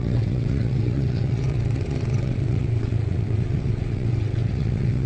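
Small gasoline engine of a Tomorrowland Speedway ride car running steadily under throttle, a constant low hum with no change in pitch.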